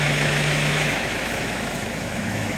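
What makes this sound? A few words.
vehicle engine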